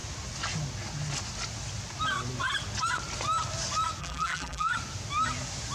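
Infant monkey crying: a run of about ten short, squeaky calls, each rising then falling, about two a second, starting about two seconds in. It is the distress wailing of an infant left alone by its mother.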